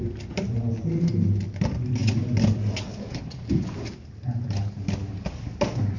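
Indistinct, low-pitched soundtrack of a projected video playing over a hall's loudspeakers, with scattered clicks.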